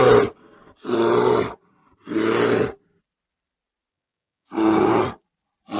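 A bear growling in a series of short, pitched calls, each about half a second long, with a longer pause in the middle.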